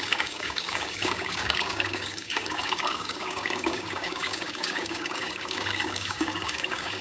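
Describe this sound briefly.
Tap water running steadily into a plastic basin in a stainless steel sink, with irregular small scrapes and splashes as a knife scrapes a piece of beef hide under the stream.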